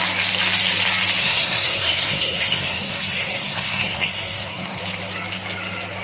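Chopped green chillies and garlic dropped into hot oil with cumin and fenugreek seeds in a kadhai, sizzling at once and then settling into a steady, gradually softer sizzle.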